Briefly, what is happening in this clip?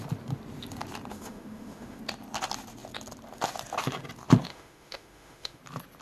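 Irregular crinkling and tearing of plastic packaging, broken by sharp clicks and knocks of a plastic Easter egg being handled and opened.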